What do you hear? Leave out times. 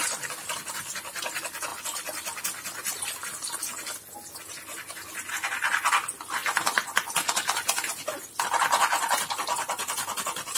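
Two green-lipped mussel shells rubbed hard against each other in quick scrubbing strokes under a running tap, scraping debris off the shells. The scrubbing comes in spells.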